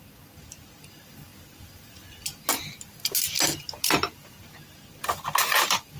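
A steel flat-bar carry handle and its locking C-clamp being handled and turned over, giving a few short metallic clicks and rattles about two and a half seconds in and again near the end.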